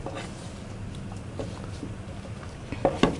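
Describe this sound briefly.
A kitchen knife tapping on a cutting board and the clatter of handling cut broccoli stalks: a few scattered knocks.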